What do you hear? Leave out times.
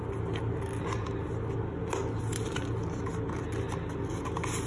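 Cardboard watch-box parts and a plastic bag being handled: scattered taps, scrapes and crinkles, with a few sharper knocks, over a steady low hum.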